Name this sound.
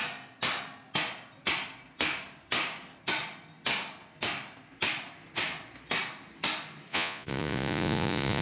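hammer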